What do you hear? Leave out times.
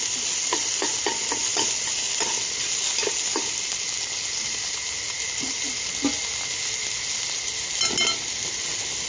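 Sliced shiitake mushrooms and shallots sizzling in a hot metal pot as they are stirred with chopsticks, with scattered clicks and taps of the chopsticks against the pot.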